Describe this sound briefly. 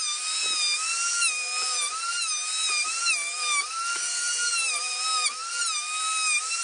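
Handheld router running at high speed as it surfaces a board in a sled. Its whine dips in pitch and recovers again and again as the bit bites into the wood.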